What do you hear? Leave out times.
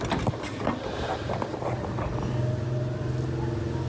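A few knocks as a phone is handled and set down.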